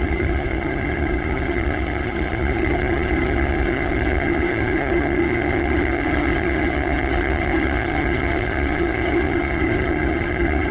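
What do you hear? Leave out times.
Bicycle rolling along a paved road.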